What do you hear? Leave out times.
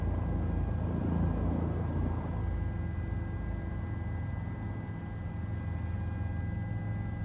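A helicopter's engine and main rotor heard from inside the cockpit as it lifts off and climbs. A steady low rotor drone carries a steady high whine over it.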